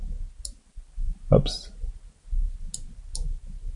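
Three faint computer mouse clicks against near silence: one about half a second in and two close together near the end.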